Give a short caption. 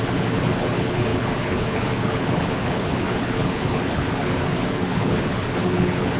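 Steady low hiss with a faint hum: room tone.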